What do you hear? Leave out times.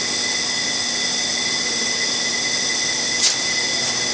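Steady hum and hiss of workshop machinery, with several fixed whining tones held throughout.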